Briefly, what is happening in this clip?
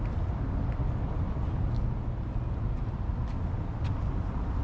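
City street traffic.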